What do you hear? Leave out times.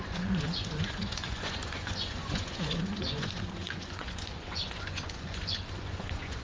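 Cats chewing whole raw fish: a run of small wet clicks and crunches, with a high chirp repeating in the background.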